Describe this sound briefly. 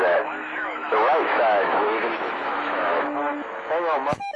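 A voice coming in over a CB radio receiver on channel 28 skip, thin with the highs cut off and unclear in words.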